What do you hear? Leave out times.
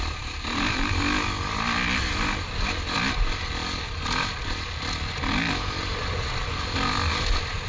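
Motor engines running and revving, with clattering.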